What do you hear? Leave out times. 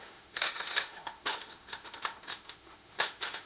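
Light clicks and rattles of a Daiwa PR100L baitcasting reel's plastic side frame and small metal parts being handled, coming in several short, quick clusters.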